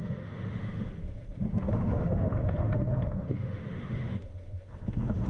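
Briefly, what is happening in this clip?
Scuba diver breathing through a regulator underwater.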